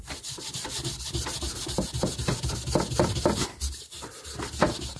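Fine steel wool rubbed by hand over a dirt-caked inlaid wooden panel on a table leg, in short, faint scrubbing strokes a few times a second, wearing away grime and old varnish.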